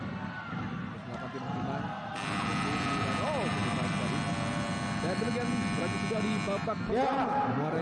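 Futsal arena's timing buzzer sounding the end of the half: one steady, many-toned blast that starts abruptly a little over one and a half seconds in and cuts off about four and a half seconds later, over crowd noise and voices in the hall.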